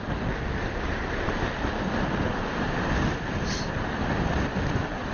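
Kawasaki Versys-X 300 parallel-twin motorcycle ridden at a steady highway speed, its engine under heavy wind noise on the microphone.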